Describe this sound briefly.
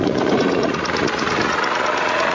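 Single-cylinder Kubota diesel engine of a two-wheel walking tractor running hard under load, its wheels churning through deep mud. The engine note changes abruptly several times.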